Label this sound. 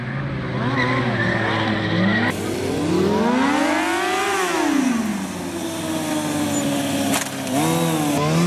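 motorcycle engine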